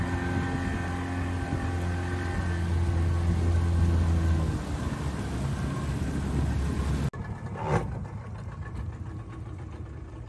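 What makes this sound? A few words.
engine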